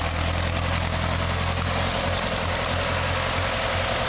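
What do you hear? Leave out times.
1947 Ford 8N tractor's four-cylinder flathead engine running steadily as the tractor drives across grass.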